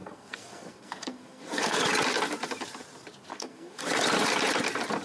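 Two pulls on the recoil starter of a Craftsman push mower's Briggs & Stratton 140cc engine, about two seconds apart, each a second-long burst of the engine cranking over without starting.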